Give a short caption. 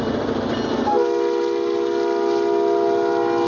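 A train rumbling.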